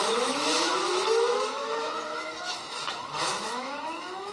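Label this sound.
stepper motor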